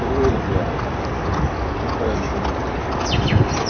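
Hoofbeats of a racehorse galloping on a dirt track, heard over steady outdoor background noise. A bird calls with quick falling whistles near the end.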